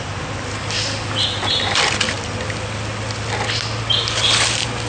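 A bird calling in the background, a short two-part high note repeated about every three seconds, with a few sharp clicks, the sharpest a little before the end.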